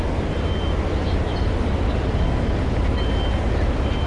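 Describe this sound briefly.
City street traffic on a Manhattan avenue: a steady low rumble of engines and tyres.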